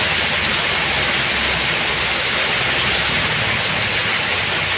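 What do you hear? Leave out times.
Heavy rain pouring steadily onto puddled, flooded ground, a dense even hiss of drops splashing.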